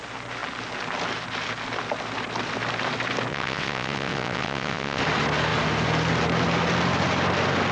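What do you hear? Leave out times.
A BMW E21 3 Series driven fast on a gravel road: tyres crunching and spraying stones, heard as a dense crackle of small clicks over the engine's steady note. It grows louder as the car comes on.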